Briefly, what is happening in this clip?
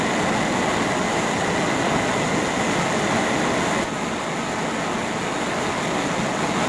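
Steam locomotive running on the rollers of a test bed, together with the testing machinery.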